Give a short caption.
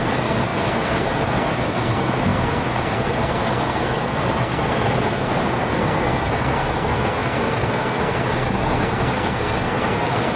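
Fire truck's engine running steadily at pumping speed, a constant drone.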